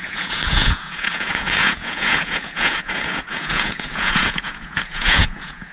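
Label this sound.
fishing reel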